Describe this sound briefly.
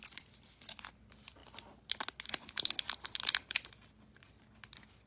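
Plastic wrapper of a Digimon trading card booster pack crinkling and tearing as it is opened by hand.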